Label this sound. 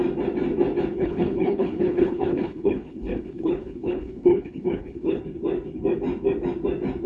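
panting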